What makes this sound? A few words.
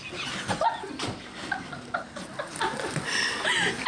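laughter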